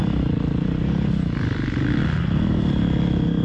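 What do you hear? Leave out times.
Motocross bike engine running hard, heard from on the bike itself, its pitch rising and falling over and over with throttle and gear changes.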